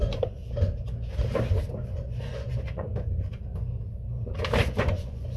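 A paper picture book being handled and its page turned: a rustle at the start, a few light taps through the middle, and a cluster of rustling and knocks near the end. A steady low hum lies under it.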